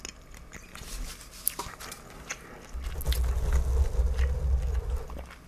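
Soft wet mouth clicks from gum chewing close to the microphones. About two and a half seconds in, hands start rubbing the foam windscreens of the two microphones, a loud, low rubbing sound that goes on steadily.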